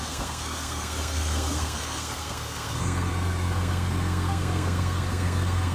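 Motorcycle engine of a tricycle (motorcycle with sidecar) running along the road, heard from inside the sidecar with steady road noise. The engine gets louder about halfway through, and the sound cuts off suddenly at the very end.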